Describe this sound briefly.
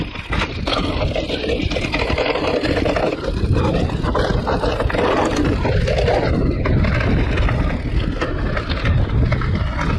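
Giant Reign E+ e-mountain bike ridden down a rough enduro trail over roots and stones: a continuous rumble of tyres on the ground, with many quick knocks and rattles from the bike.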